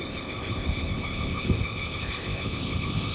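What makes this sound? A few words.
electric train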